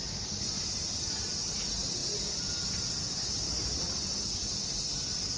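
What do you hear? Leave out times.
Steady high-pitched chorus of insects chirping, with a low rumble of background noise beneath it.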